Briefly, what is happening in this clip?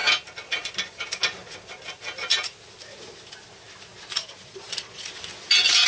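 Steel parts of a homemade angle grinder stand being handled and fitted together: irregular metal clinks and knocks, with a few longer stretches of steel scraping against steel.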